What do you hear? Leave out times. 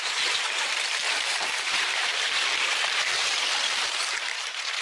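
A person wading through a swamp: continuous splashing and rustling, full of small knocks and clicks, that rises and falls without a break.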